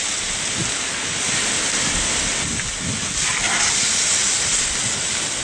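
Hanger steaks sizzling on the grate of a charcoal kettle grill: a steady hiss.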